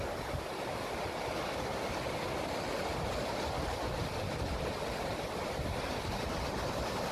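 Sea surf washing over and around shoreline rocks: a steady rushing of foaming water with an uneven low rumble underneath.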